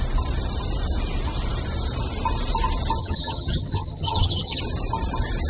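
Steady rush of a creek and small waterfall over rocks, with runs of high bird chirps: a faint run about half a second in and a louder one about three and a half seconds in.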